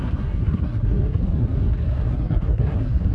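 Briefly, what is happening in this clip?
Motorcycle riding heard from the bike: loud, steady wind rush and road noise on the microphone, with the engine's note faintly rising and falling underneath.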